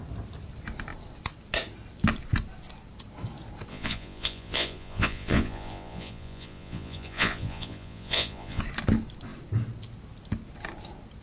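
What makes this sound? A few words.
bump key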